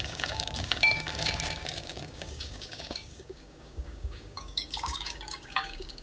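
Pieces of chopped milk chocolate clattering into a glass bowl, the glass giving a short ring. About four seconds in, milk is poured from a small cup into an enamel milk pan.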